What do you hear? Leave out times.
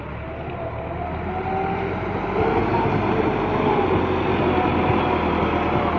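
Massey Ferguson 385 tractor's diesel engine running steadily under load while its front blade pushes soil.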